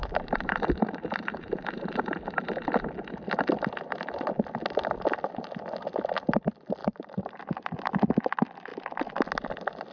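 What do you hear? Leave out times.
Underwater sound of shallow reef water picked up by a submerged camera: a muffled, steady wash with many irregular sharp clicks and pops.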